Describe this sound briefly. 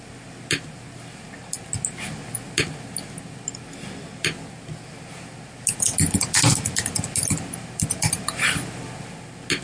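Typing on a computer keyboard: two bursts of rapid key clicks, with single clicks scattered between them.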